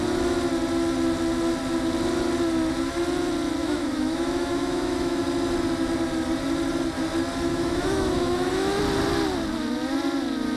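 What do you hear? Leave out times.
Brushless motors and propellers of a TenTech Thug 250 FPV quadcopter, heard from its onboard camera, whining steadily with the pitch rising and falling as the throttle changes.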